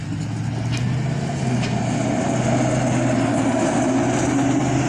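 Hi-rail pickup truck running along the railroad track: a steady engine hum and the noise of its wheels on the rails, growing louder as it comes by.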